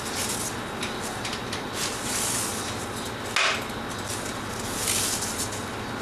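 Crepe paper rustling and crinkling as hands press torn strips into a plastic tub, in soft swells on and off. A single sharp knock about three and a half seconds in.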